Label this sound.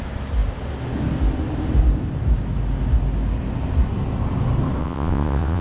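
traffic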